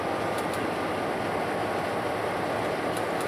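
EMD E-unit diesel locomotive idling steadily while it turns slowly on a turntable. A few faint high ticks come about half a second in and again near the end.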